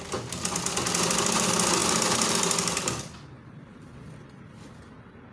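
Sewing machine stitching a fast run for about three seconds, picking up speed at the start and then stopping, as stretched elastic is top-stitched onto a skirt waistband.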